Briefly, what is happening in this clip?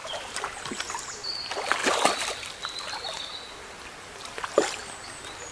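A hooked brown trout splashing and thrashing at the surface close to the bank in irregular bursts.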